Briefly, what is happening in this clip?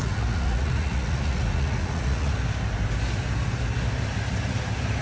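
Car engines running in a steady low rumble.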